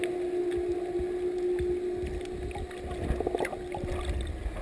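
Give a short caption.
Muffled underwater sound heard through a camera held below the surface: water movement with irregular soft knocks.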